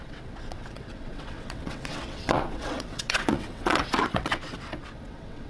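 Fingers prying a phone out of its tight-fitting cardboard box tray: a series of irregular short scrapes and rubs of skin on card and glass, over a low steady hum.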